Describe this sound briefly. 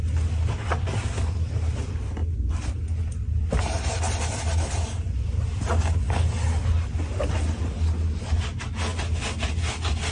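Rustling and rubbing of a thick canvas drawstring bag and canvas room slippers as they are handled and put on.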